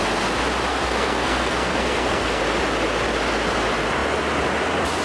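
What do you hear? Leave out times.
Steady, loud rush of Niagara's American and Bridal Veil Falls, the water crashing onto the boulders at their base, heard from just above.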